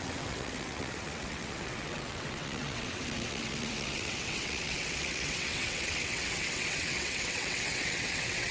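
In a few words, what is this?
street traffic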